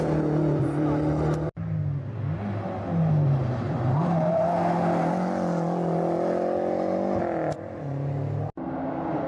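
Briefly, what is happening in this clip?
Competition car engines driven hard uphill, one car after another: each engine climbs in pitch through the revs, drops at the gear changes and climbs again.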